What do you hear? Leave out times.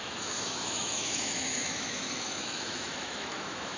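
Steady outdoor background noise without any clear single source.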